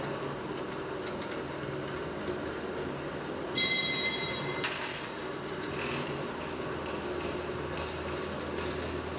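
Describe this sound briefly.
Three-roll plate bending machine running, its electric motor and rollers giving a steady mechanical hum as a steel sheet is rolled into a cylinder.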